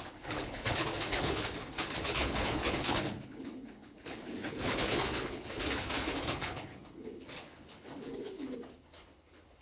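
Domestic tumbler pigeons in a small loft cooing, with several flurries of clattering wingbeats as the birds flap and scatter while one is caught by hand.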